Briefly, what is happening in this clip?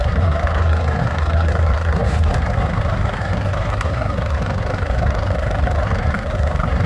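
A 4x4's engine running at low revs as it crawls down a rocky, rutted lane.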